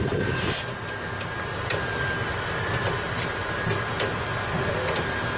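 Unloading of a tram's steel wheels on a steel trailer ramp: a steady high whine over a low rumble, with a few sharp metallic clicks, one about one and a half seconds in and another near the middle.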